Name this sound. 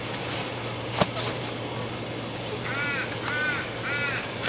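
bird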